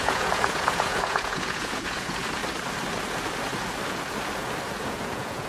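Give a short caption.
A steady rushing of breaking surf and wind on the microphone.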